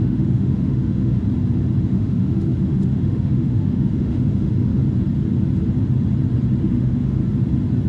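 Steady low cabin rumble inside a Boeing 777-300ER in flight: engine and airflow noise from its GE90 turbofans and the airframe, heard from a window seat behind the wing.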